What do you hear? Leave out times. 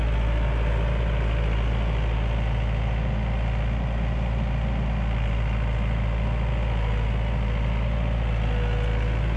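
Tractor engine running steadily at a constant speed, a loud, even low drone.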